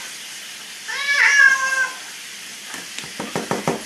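Calico cat meowing while being bathed: the tail of one drawn-out meow right at the start, then another long meow about a second in. Near the end, a quick run of short clicks.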